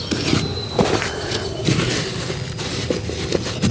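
Hands squeezing and rubbing tape onto a corrugated plastic drain pipe joint, making irregular soft taps, crinkles and rustles.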